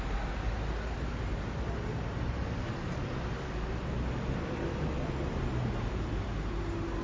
traffic
[XY: smk-h8k -> fr2le]